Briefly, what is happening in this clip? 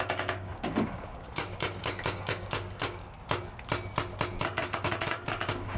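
Paintball markers firing.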